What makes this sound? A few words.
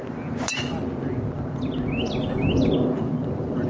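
bird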